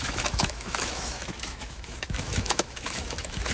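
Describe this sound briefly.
Plastic bags and cardboard boxes being rummaged through by a gloved hand in a dumpster: irregular crinkling and rustling with sharp knocks.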